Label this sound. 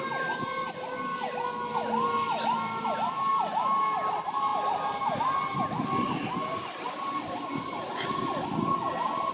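siren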